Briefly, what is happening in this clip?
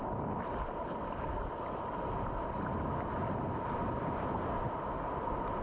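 Ocean surf washing in around the angler and the pier pilings, a steady rushing wash, with wind buffeting the microphone.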